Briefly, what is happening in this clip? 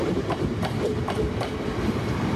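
A train running past with a steady low rumble, its wheels clicking irregularly over rail joints and pointwork.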